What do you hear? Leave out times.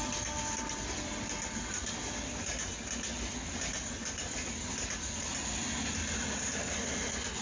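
Indian Railways LHB passenger coaches rolling past, their wheels clattering over the rail joints in a steady, rapid clickety-clack.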